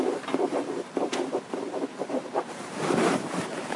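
Marker writing on a whiteboard in short squeaky strokes, with a longer scratchy stroke about three seconds in.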